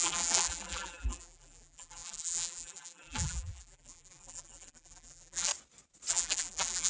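Paper rustling as a legal-pad page is turned over, a dull thump a little before halfway, then a mechanical pencil scratching on the paper as it writes.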